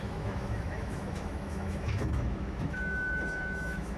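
Low steady rumble inside a TTC Flexity Outlook streetcar, with a single thump about two seconds in. A steady high-pitched beep sounds for about a second near the end.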